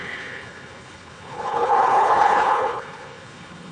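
A man breathing audibly while holding a standing plank: a faint breath near the start, then a longer exhale about one and a half seconds in that lasts about a second and a half.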